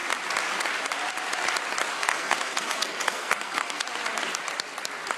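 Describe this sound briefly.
Audience applauding.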